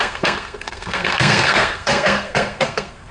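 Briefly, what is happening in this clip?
Hands working with a roll of high-temperature tape on a wooden board.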